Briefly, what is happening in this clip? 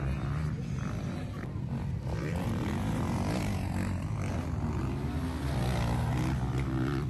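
Several motocross bikes racing on a dirt track, their engines revving up and down as they pass through corners, heard in a series of abruptly cut shots.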